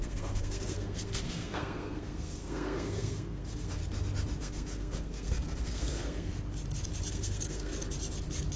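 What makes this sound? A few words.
pencil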